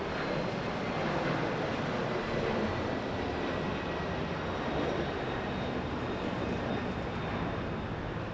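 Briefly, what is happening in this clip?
Boeing 767 airliner's twin jet engines at takeoff thrust as it lifts off and climbs away.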